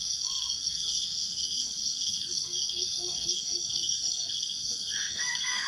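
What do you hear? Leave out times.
Insects keep up a steady, high, fast-pulsing trill throughout.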